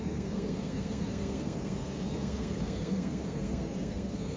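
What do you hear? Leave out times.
Compressed-air spray gun hissing steadily as it sprays matte clear coat onto a car body.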